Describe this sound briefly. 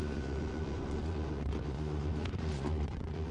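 Alexander Dennis Enviro400 double-decker bus heard from a passenger seat inside: the diesel engine's steady drone as the bus drives, its pitch stepping several times as it changes speed.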